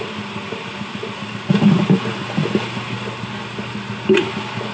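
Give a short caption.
Chicken pieces simmering in soy-sauce adobo in a frying pan: a steady bubbling hiss, broken by scattered knocks and clatter of handling.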